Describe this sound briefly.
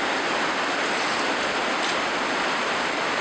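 Steady rushing noise of running water, even and unbroken.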